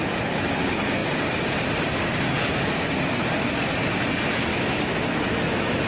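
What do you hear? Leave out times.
Loaded hopper wagons of a freight train rolling past close by: a continuous heavy rumble and clatter of steel wheels on the rails.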